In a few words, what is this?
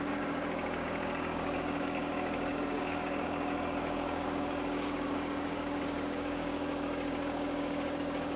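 tractor engine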